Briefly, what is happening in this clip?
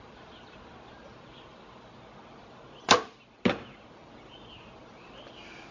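Compound bow shot.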